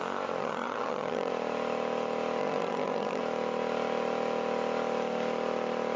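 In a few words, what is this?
scooter engine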